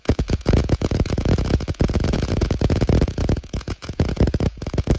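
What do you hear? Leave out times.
Black Cat 'Little Big Show' fountain firework spraying sparks: a loud hiss packed with fast crackles.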